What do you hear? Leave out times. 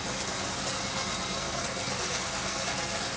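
Steady engine drone with road and wind noise, heard from inside a car driving alongside a diesel freight train at a constant pace.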